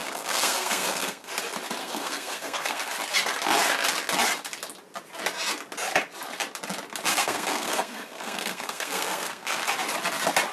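Latex modelling balloons rubbing and crackling against each other and against fingers as they are twisted and tied, in irregular bursts.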